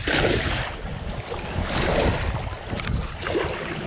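A four-foot cast net landing on the water with a splash just after the start, followed by water lapping and wind rumbling on the microphone.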